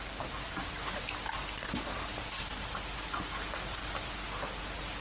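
Close-miked eating sounds: scattered small clicks and ticks of fingers picking apart a steamed fish and of the mouth, with a sharper knock about one and a half seconds in as the aluminium drink can is set down.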